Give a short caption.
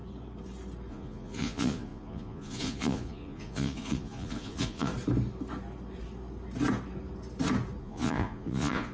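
Kitchen knife chopping an onion on a cutting board: irregular sharp knocks of the blade on the board.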